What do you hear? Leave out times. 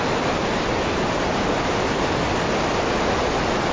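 Rough ocean surf breaking and washing around the wooden pilings of a pier: a steady, dense rush of waves with no single crash standing out.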